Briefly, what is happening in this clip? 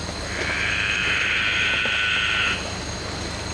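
Night-time tropical rainforest chorus.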